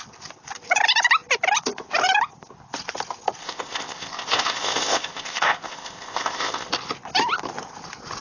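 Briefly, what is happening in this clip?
Unpacking a chop saw from its box: cardboard and packing being pulled out, plastic wrap rustling, and scattered knocks as parts and the saw are set down on the bench.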